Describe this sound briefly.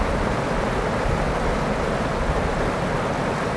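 Rushing mountain river tumbling over rocks in rapids.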